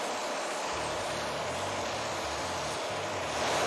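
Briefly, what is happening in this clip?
A loud, steady engine-like drone.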